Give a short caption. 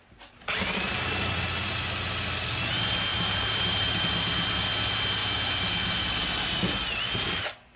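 Electric drill drilling out the flared studs that hold the cover on a heater control panel.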